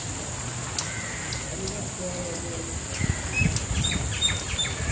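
Outdoor ambience of light rain tapering off, with scattered drip-like ticks over a steady high-pitched tone. A few short bird chirps come in the second half.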